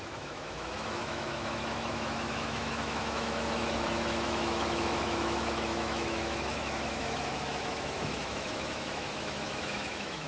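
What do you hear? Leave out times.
A 2008 Scania P380 tipper truck's diesel engine running at idle.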